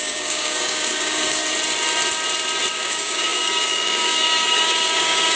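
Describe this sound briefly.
Nutribullet blender with its milling blade grinding dried flint corn kernels into coarse flour.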